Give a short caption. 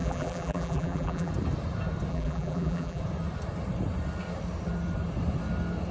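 Heavy diesel mining machinery (excavators, a bulldozer and haul dump trucks) running and working together, a steady deep engine rumble.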